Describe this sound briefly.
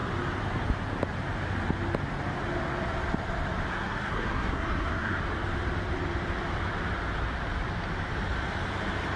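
Cars driving slowly through a flooded street, their engines running under a steady wash of water noise as the wheels push through deep floodwater.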